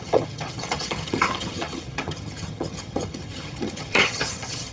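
Dry-erase marker writing on a small whiteboard: faint scattered scratches and taps, with one sharp knock about four seconds in.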